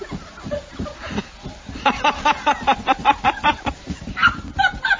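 A person laughing hard in a quick run of short 'ha-ha' bursts, starting about two seconds in.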